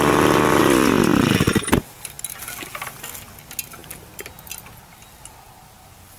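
Earthquake mini cultivator's small Viper engine running at high revs as its tines dig into the soil, its pitch wavering, then sliding down and cutting off about one and a half seconds in. Faint footsteps and light clicks follow.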